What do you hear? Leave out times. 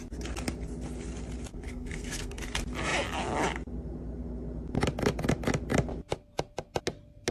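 Long fingernails tapping and scratching on miniature toy items, holographic stickers, a plush mini bag and plastic packaging, in scattered sharp clicks and short rustles.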